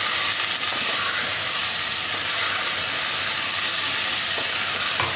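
Mutton pieces sizzling in hot oil in an open aluminium pressure cooker, stirred with a wooden spatula: a steady frying hiss as the meat's own juices cook off, with a couple of faint knocks about four and a half seconds in.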